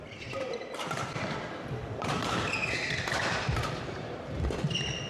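Badminton rally: rackets striking the shuttlecock with sharp smacks a second or so apart, the loudest about two seconds in, and players' court shoes squeaking on the floor.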